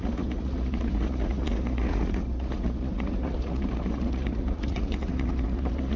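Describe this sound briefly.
Mountain bike rolling fast over a gravel track: steady wind rush on the camera microphone over the crunch of tyres on loose stones, with frequent small clicks and knocks from the gravel and the bike.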